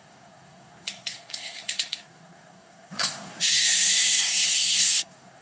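A few light clicks, then a small battery-powered Flawless facial hair trimmer buzzing steadily for about a second and a half as it is run along the eyebrow.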